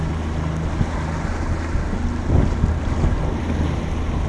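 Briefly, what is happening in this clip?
Small fishing boat running under outboard motor power: a steady low engine drone, with wind buffeting the microphone and water slapping against the hull.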